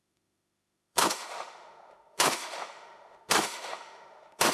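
Semi-automatic pistol firing four shots about a second apart, the first about a second in, each shot trailing off in a short echo.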